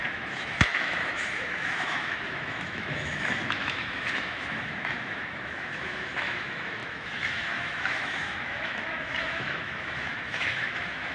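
Ice hockey in play: skates scraping the ice and sticks clacking, with one sharp knock about a second in.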